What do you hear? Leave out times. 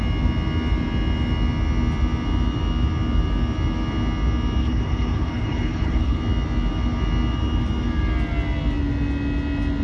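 Airbus A320 jet engines and rushing air heard from inside the cabin during the climb after takeoff.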